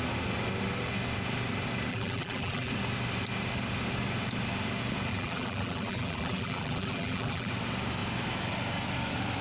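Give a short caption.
Steady, loud mechanical drone with a low hum, with a few faint clicks.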